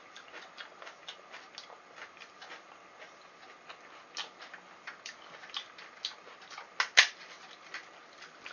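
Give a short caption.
Close-miked chewing of crisp fried puri shells: scattered short crunches and mouth clicks.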